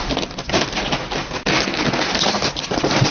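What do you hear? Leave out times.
Plastic mailing bag crinkling and rustling in irregular bursts as hands handle it and pull it open.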